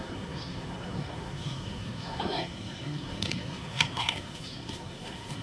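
Steady low background hiss of an outdoor set, with a brief faint voice about two seconds in and a few small sharp clicks about a second later.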